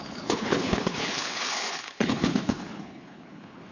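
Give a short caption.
A 100-shot square fireworks cake firing in sequence.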